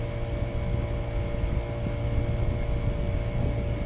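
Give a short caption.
Motorboat engine running steadily at a constant pitch.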